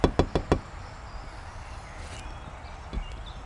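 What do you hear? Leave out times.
Four quick knocks on a motorhome's side window.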